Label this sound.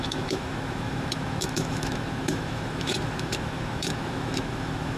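nut driver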